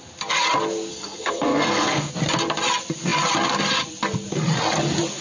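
A big ladle scraping and stirring mutton pieces through a frying masala of onions, tomatoes and green chillies in a large metal pot, in repeated strokes about once a second, with the mixture sizzling underneath.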